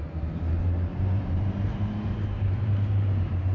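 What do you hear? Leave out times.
Wind buffeting the camera's microphone while walking outdoors: an uneven low rumble that swells and dips, over a steady noisy haze.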